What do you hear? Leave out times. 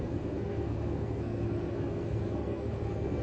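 Claas Lexion 560 combine harvester running under load while harvesting soybeans, heard from inside the cab: a steady engine and threshing drone with a constant low hum that does not change.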